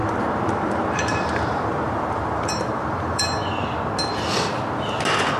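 Hand grease gun being worked on a golf cart kingpin's grease fitting: a few sharp metallic clicks and clinks at uneven intervals, the loudest near the end, over a steady hiss of room noise.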